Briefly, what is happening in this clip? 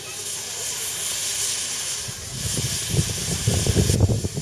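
Coal-fired miniature live-steam locomotive. Its firebox fire rumbles.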